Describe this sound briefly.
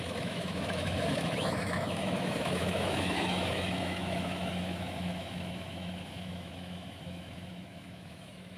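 Kubota rice combine harvester working through a paddy field: a steady engine hum under a wash of mechanical noise from the cutting and threshing.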